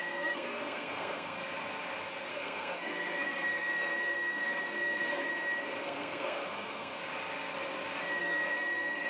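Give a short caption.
A CNC mill thread-milling aluminium: the spindle and an air jet give a steady hiss.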